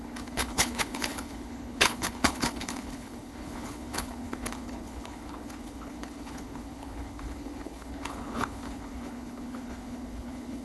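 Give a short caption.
Plastic marker caps and barrels clicking and clattering against each other as the markers are handled in a fabric pouch, with soft cloth rustling, over a steady low hum.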